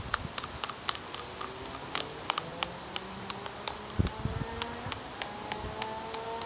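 First raindrops ticking sharply and irregularly, a few a second, on the hard plastic surface near the microphone, with two soft knocks about halfway through.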